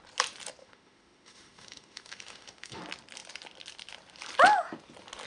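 Plastic blind-bag packets crinkling as they are handled and opened by hand. About three-quarters of the way in there is one brief squeak that rises and falls.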